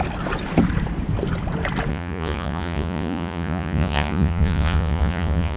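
Kayak paddling on a river: small irregular splashes of water around the boat, over a steady rumble of wind on the microphone.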